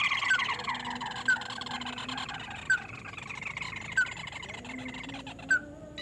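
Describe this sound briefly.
Crake calls: a fast trill of repeated notes sliding down in pitch.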